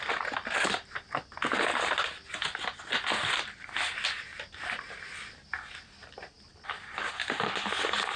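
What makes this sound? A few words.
paper wrapping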